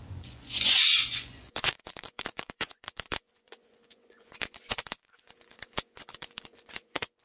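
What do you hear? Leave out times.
Support material being snapped and pried off a green 3D-printed plastic part with needle-nose pliers: many sharp, irregular clicks and cracks as pieces break away and drop onto the desk.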